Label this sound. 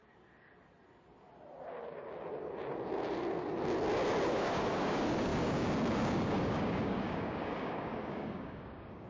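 jet aircraft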